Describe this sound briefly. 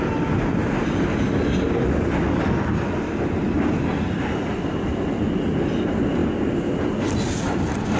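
R142 subway car running at speed between stations, heard from inside the car: a steady rumble of wheels on rail, with a few sharper knocks over the track.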